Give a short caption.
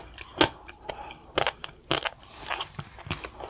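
Close-miked mouth sounds of children chewing bouncy konjac jelly pearls from bubble tea: a steady run of short clicks and smacks.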